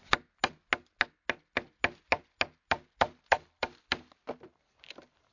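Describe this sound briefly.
A hand saw cutting into a pine log in quick rasping strokes.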